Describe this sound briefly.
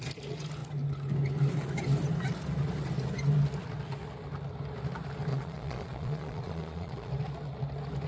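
LEGO trains running on plastic LEGO track: a steady electric-motor hum with the rumble of wheels.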